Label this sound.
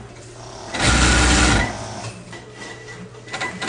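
sewing machine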